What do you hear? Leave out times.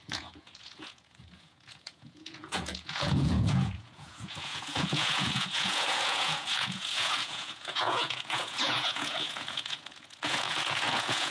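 Bubble wrap crinkling and rustling as it is handled and pulled from around cardboard boxes, in irregular spells with short pauses.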